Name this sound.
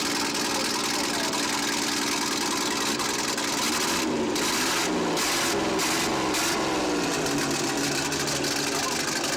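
car engine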